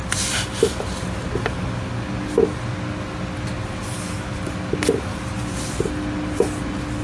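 Light handling noise of a small steel fishing hook and fingers on paper: a few sharp, separate clicks and taps with faint rustles, over a steady low hum.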